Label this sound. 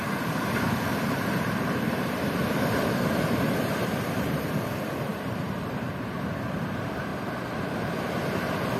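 ambient noise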